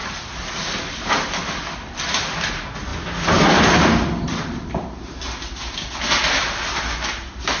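Metal grate sliding out of the base of a large wire cage, a scraping slide about three and a half seconds in that is the loudest sound, with shorter knocks and scrapes around it.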